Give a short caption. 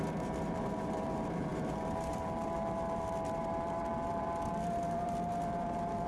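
Ford Fiesta 1.6 Sport's engine running steadily in one gear, its pitch climbing slowly and evenly as the car gains speed. Heard from inside the cabin, with a constant hiss of tyre and road noise from the snow-covered surface.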